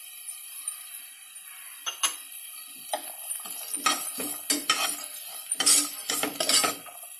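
Steel spoon scraping and knocking against a pan while chopped vegetables are stirred, a string of strokes starting about two seconds in and loudest near the end.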